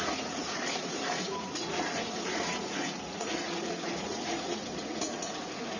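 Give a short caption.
A steel lid is lifted off a steel kadai with a metal clank.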